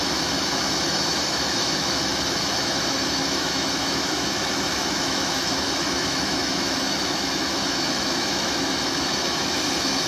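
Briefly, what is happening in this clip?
Boeing 737 MAX 8's CFM LEAP-1B turbofan engines running steadily at ground idle: a constant rushing noise with a high whine and a low hum that neither rise nor fall.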